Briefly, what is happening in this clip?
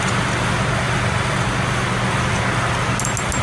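Steady low machine hum and noise of the workshop.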